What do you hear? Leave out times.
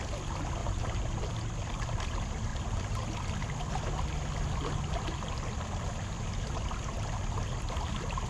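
Shallow rocky creek running over stones in a riffle: a steady rush of water with a deep low rumble.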